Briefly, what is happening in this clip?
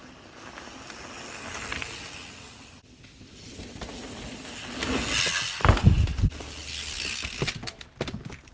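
Santa Cruz Nomad mountain bike riding past several times on a dirt trail: tyre noise on dirt and gravel swells as it nears and fades as it goes.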